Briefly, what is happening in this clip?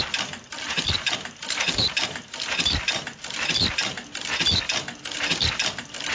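Senfeng FLK120 automatic face-mask making machine running and turning out masks, its mechanisms clacking in a fast, even, repeating rhythm.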